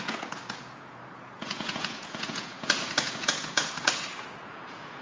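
Paintball markers firing: a quick string of shots at the start, then after a short pause another string, ending in several loud single shots about three a second.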